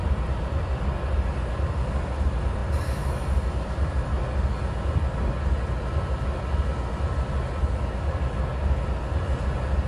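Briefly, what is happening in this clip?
GE Dash 9-44CW diesel locomotive idling with a steady low rumble.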